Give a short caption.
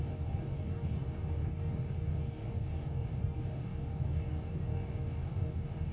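Excavator's diesel engine idling steadily, heard from inside the operator's cab: an even low rumble with a constant whine above it.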